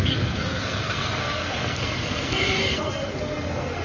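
Steady rain falling on a city street, with light traffic passing on the wet road.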